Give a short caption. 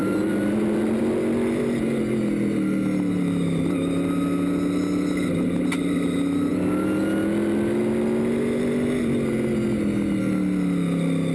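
Vintage modified race car's engine heard from inside the open cockpit, running hard at race speed.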